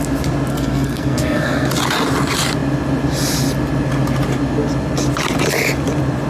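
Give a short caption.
Scattered clicks and crinkles of a plastic honeycomb container and disposable plastic gloves being handled, over a steady low hum.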